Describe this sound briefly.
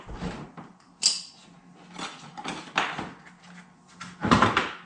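Smart car's plastic front hood panel being unlatched and lifted off: a series of clicks and knocks from the latch tabs and panel.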